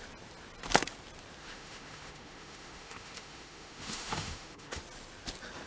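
Footsteps on redwood forest-floor litter: a sharp knock about a second in, a rustling crunch around four seconds, then a few faint ticks, all over a quiet background.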